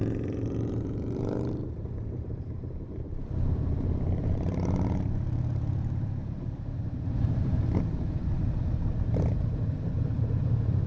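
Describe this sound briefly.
Harley-Davidson V-twin motorcycle engine running steadily at road speed, heard from the bike being ridden, with surrounding traffic.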